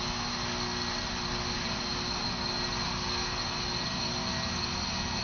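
2009 Lennox 13HPX two-ton heat pump outdoor unit running steadily in heating mode: compressor hum and outdoor fan whir, with a steady high-pitched whine.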